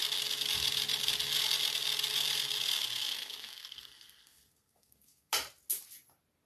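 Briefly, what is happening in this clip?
Small 45 rpm geared DC motor running and turning two meshed plastic gear wheels.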